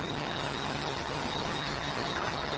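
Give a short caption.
A calling insect chirping steadily.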